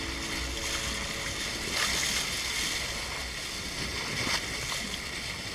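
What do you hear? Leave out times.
Water rushing and splashing along the hull of a sailing yacht under way.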